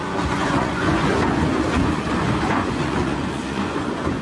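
Tire shredder cutting up a large tractor tire: loud steady machine running, with irregular crunching and tearing of rubber as the tire is pulled into the cutters.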